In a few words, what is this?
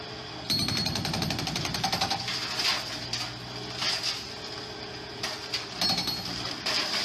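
jackhammer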